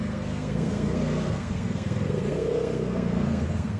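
A motor vehicle's engine running as it passes close by in a busy street.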